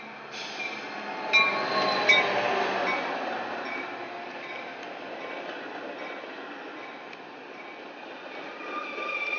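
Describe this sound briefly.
Metra diesel-hauled commuter train pulling into a station.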